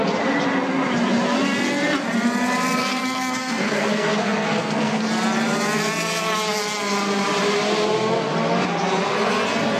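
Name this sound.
race car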